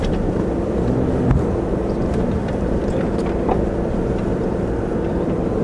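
Vehicle engine running steadily as it climbs a steep, rough dirt track, heard from inside the cabin, with scattered knocks and rattles from the jolting, one sharper knock about one and a half seconds in.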